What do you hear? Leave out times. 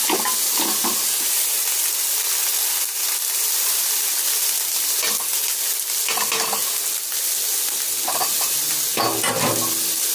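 Sliced fresh shiitake mushrooms and onion sizzling steadily in a frying pan on high heat, with frequent short scrapes and knocks as the pan is tossed and stirred with a wooden spatula.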